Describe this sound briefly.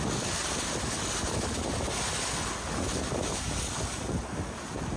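Wind buffeting the microphone over the rush and splash of sea water around a moving boat, rising and falling in gusts.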